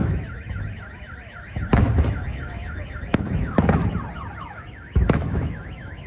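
Firework shells bursting with about five sharp booms, each trailing off in a rumble. Under them a car alarm wails, its tone swinging up and down about three times a second.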